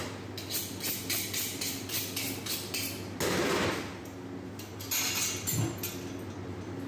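Butcher's knife being honed on a sharpening steel: a run of quick metallic strokes, about three or four a second, with a louder clatter about three and a half seconds in and a few more knocks near the end, over a steady machine hum.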